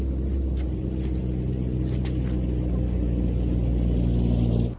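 Steady low engine drone holding a constant pitch, cutting off suddenly near the end.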